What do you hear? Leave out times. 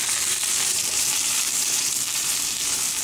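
Breaded crow fillets frying in rapeseed oil and butter, sizzling steadily.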